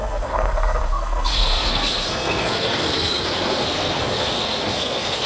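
Outdoor wildlife ambience: a steady, dense high-pitched chorus of calls. It starts abruptly about one and a half seconds in, replacing a low hum.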